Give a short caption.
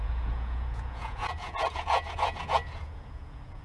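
Hand bow saw cutting into a log to make a notch: a burst of quick back-and-forth strokes, a pause.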